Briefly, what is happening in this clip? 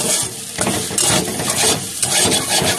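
Cauliflower filling sizzling in a hot pan while a spatula stirs and scrapes it, in quick irregular strokes.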